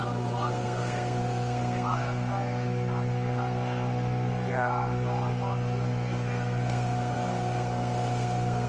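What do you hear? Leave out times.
A motorboat's engine running at a steady speed underway, a constant unchanging drone.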